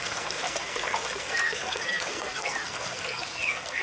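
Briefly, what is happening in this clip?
Steady trickling, running-water hiss.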